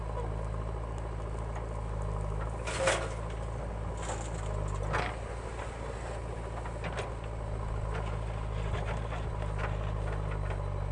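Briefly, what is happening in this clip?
JCB backhoe loader's diesel engine running steadily while its rear arm digs soil, the engine note shifting several times as it works. A few sharp knocks stand out.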